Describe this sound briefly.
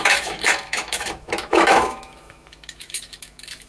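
Metal rattling and scraping as a metal-framed expansion card is worked loose and slid out of its slot in a card frame.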